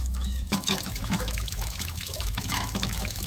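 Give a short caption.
Water dripping and trickling out of the anode port of a Suburban RV water heater tank while a screwdriver is worked inside to break loose heavy calcium scale.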